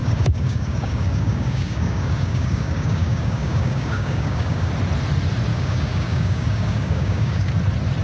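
Steady low rumbling outdoor noise with a hiss above it, level throughout, with a single sharp click about half a second in.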